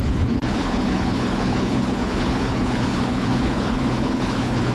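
A watercraft engine running steadily at a constant pitch, with wind and water noise over it. The sound changes abruptly about half a second in.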